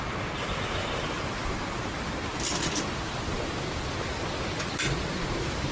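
Go stones clicking on a wooden board: three quick light clicks about two and a half seconds in as stones are taken off, then one sharp click of a stone set down about four and a half seconds in, over a steady hiss.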